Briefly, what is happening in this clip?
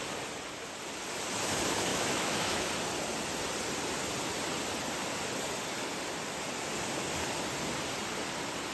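Small sea waves breaking and washing in the shallows.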